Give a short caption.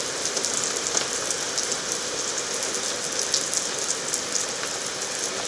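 Heavy, steady downpour of rain falling on a tiled rooftop terrace.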